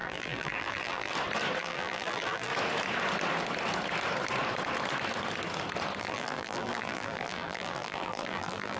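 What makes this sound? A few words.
applause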